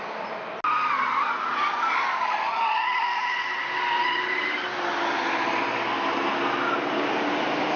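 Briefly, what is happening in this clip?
Cars driving one after another through a bend on a wet track, their engine notes rising and falling as they pass, over a steady hiss of tyres on the damp tarmac.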